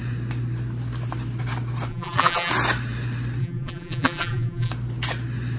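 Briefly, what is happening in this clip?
Cardboard backing of a Hot Wheels blister pack being torn and peeled off its plastic blister by hand, in a series of short rips and crackles with pauses between them.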